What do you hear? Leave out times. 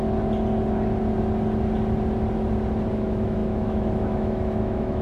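Scania K280UB city bus heard from inside the passenger cabin while driving: the rear-mounted 9-litre five-cylinder diesel and driveline give a steady drone over tyre and road noise.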